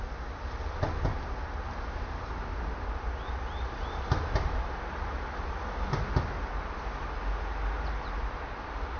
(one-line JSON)
{"title": "all the mornings of the ... - feb 19 2013 tue", "date": "2013-02-19 07:59:00", "latitude": "46.56", "longitude": "15.65", "altitude": "285", "timezone": "Europe/Ljubljana"}